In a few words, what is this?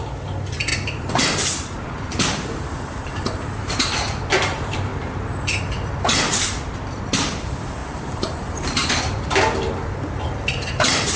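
machinery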